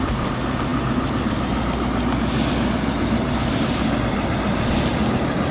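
Engine of a box-body truck running at low speed close by: a steady low rumble.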